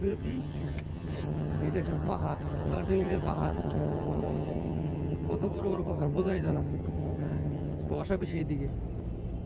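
A man talking to the camera in short phrases, over a steady low rumble.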